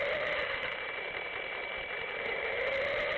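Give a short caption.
Small vehicle's motor running, a steady high whine over a rough drone whose pitch wavers up and down.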